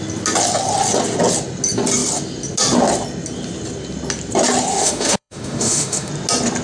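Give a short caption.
Steel spatula scraping and clinking against a stainless steel kadai in irregular strokes as gram flour batter is stirred into frying onions and tomatoes.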